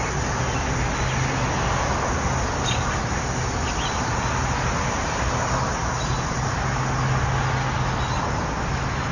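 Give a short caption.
A steady, high-pitched chorus of singing insects trilling without pause, over a faint low hum.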